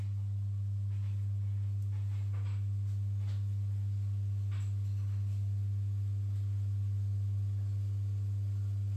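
Primary current injection test kit's transformer humming loudly and steadily while delivering close to its 2000-ampere maximum output current.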